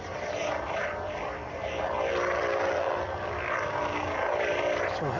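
Xenopixel V3 sound board of a SabersPro Revan replica lightsaber playing its blade hum through the hilt speaker just after ignition, the ignition sweep dying away at the start. The hum swells and falls as the blade is swung.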